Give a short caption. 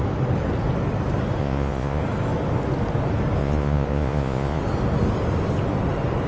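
Steady low rumble of distant industrial machinery, with a faint continuous hum running through it.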